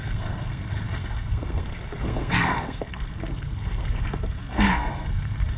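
Steady wind rumble on the microphone over choppy water, with two heavy breathy exhalations, one about halfway through and one near the end, from an angler worn out by a long fight with a big bass.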